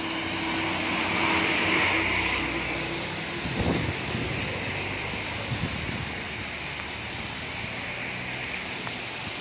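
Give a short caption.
Vehicles driving past on a rain-soaked road, with tyre hiss on wet asphalt over steady rain noise.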